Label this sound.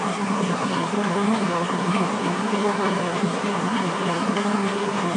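ticking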